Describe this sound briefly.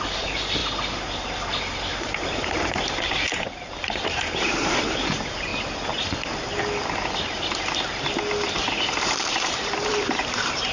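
Outdoor natural ambience: a steady hiss with scattered faint clicks.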